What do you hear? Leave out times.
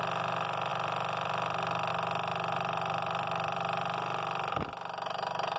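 Scroll saw running with a non-reverse tooth blade, cutting through a thick block of cedar.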